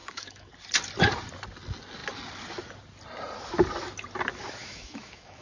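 Handling sounds of a plastic bait bucket on a wooden dock: a few sharp knocks and clunks as it is grabbed and moved.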